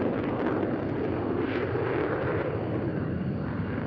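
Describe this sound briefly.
Jet noise from an F-35B Lightning's F135 turbofan during a display pass.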